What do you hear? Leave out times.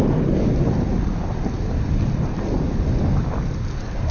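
Wind buffeting the microphone of a camera on a moving bicycle, a loud low rumble of noise that rises and falls a little.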